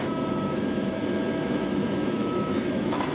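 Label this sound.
hammer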